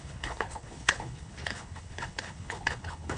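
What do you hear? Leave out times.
Wooden spatula scraping and tapping against a nonstick wok while stir-frying instant noodles with pork and egg.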